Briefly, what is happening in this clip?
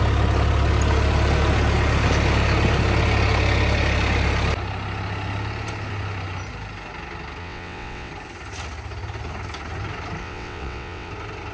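Tractor diesel engine running steadily.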